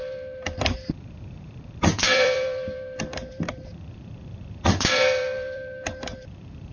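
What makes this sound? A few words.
air rifle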